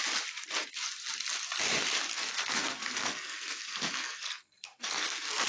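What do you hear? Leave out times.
Black plastic courier mailer bag crinkling and tearing as it is cut open and the bubble-wrapped box inside is pulled out.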